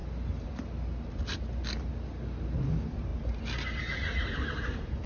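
A horse neighing once, a whinny of about a second that starts nearly four seconds in.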